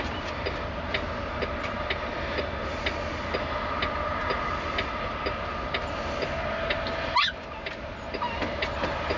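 Rain ticking irregularly on a truck cab's roof and windshield over a steady in-cab hum. About seven seconds in, one brief sound rises sharply in pitch and is the loudest thing heard.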